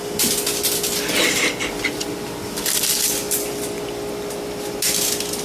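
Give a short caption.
A cat batting a small toy around under a dishwasher: light clicks and rattles as the toy knocks against the dishwasher and the floor, in about five short spells.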